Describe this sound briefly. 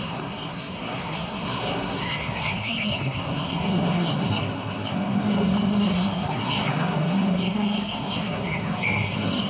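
Outdoor ambience with small birds chirping now and then over a steady low hum, and a few faint clicks of steel chainmail rings being handled.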